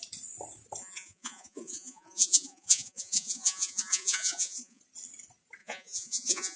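Open wood cooking fire crackling and popping in irregular clusters of sharp snaps under the cooking pots.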